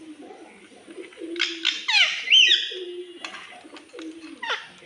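Indian ringneck parakeet calling: a burst of loud, steeply falling squawks about two seconds in, then single short falling chirps about a second apart. Under them runs a low, wavering cooing.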